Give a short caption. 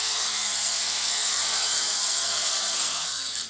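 Handheld angle grinder grinding the steel teeth of a pinion gear, a loud steady grinding noise.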